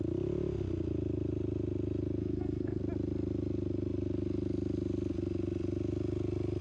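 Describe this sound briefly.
Dirt bike engine revving with its pitch rising and falling as it climbs a loose gravel hill.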